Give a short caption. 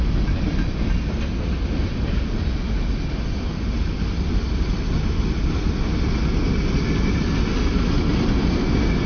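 Freight cars, mostly covered hoppers, rolling past close by: a steady, loud rumble and clatter of steel wheels on rail.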